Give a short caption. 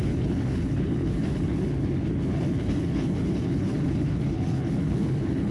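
Airliner jet engines at takeoff thrust, heard from inside the passenger cabin during the takeoff roll and lift-off: a loud, steady, deep rumble.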